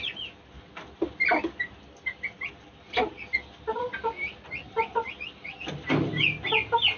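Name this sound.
chicken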